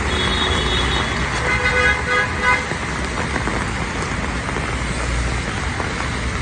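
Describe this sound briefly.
City street traffic in the rain: a steady hiss of rain and tyres on wet road, with engines running low underneath.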